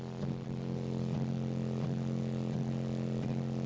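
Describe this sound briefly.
Car audio system with four American Bass HD 15-inch subwoofers playing one steady, heavily distorted bass note at high level, heard inside the car, with irregular clicks of rattling trim through it.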